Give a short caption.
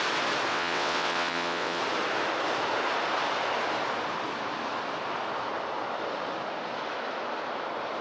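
Boeing 777 freighter's twin GE90 turbofan engines as the jet lands.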